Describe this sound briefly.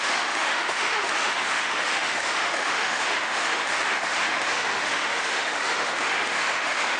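Audience applauding: dense, steady clapping from many hands that keeps an even level throughout.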